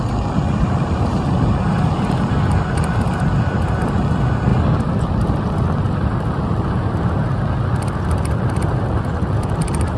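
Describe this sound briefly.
Steady wind buffeting the microphone and tyre noise of a bicycle rolling along a concrete freeway.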